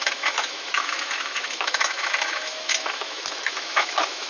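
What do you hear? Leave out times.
Small metal parts and hand tools clinking and clicking: irregular sharp clicks and rattles as bolts and tools are handled.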